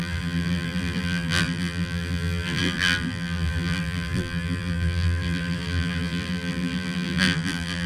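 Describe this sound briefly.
Supersplit kinetic log splitter's small gas engine running steadily, with sharp cracks and clacks at intervals as logs are split and the pieces drop.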